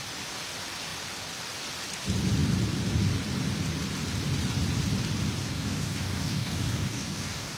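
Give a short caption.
Heavy rain falling steadily on trees and a corrugated metal roof, a constant hiss.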